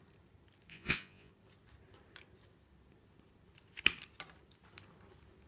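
Secateurs snipping off the ends of green willow rods poking out of the weave. Two sharp cuts, about half a second in and again about three and a half seconds in, with a few lighter clicks around each.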